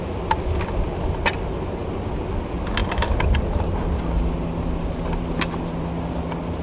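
Sharp metal clinks and knocks of saddle-hunting climbing gear (platform, tether and harness hardware) as a climber works up a palm trunk. Single clinks come about half a second and one and a half seconds in, then a quick cluster of several around three seconds, then one more later. Under them runs a low steady rumble, joined about halfway by a steady hum.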